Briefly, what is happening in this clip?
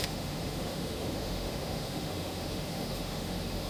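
Aircraft engines running steadily while the plane taxis, a constant low rumble with a faint high whine.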